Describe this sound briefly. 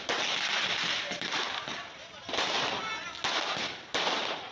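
Aerial fireworks going off.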